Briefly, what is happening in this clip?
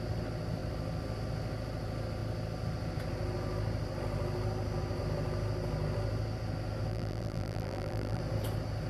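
Diesel engines of a JCB 3DX backhoe loader and a tractor running steadily.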